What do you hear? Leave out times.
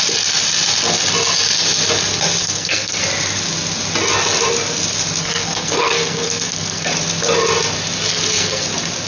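Bombay duck (bombil) fillets sizzling in a little oil in a frying pan, while a metal spatula scrapes and taps the pan as the fried pieces are lifted out.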